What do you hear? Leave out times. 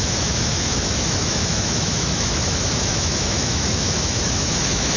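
Bridal Veil Falls at Niagara crashing onto the rocks at close range: a loud, steady roar of falling water.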